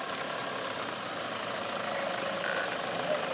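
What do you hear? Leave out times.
Toyota Hilux pickup truck driving over a dirt field, its engine running steadily.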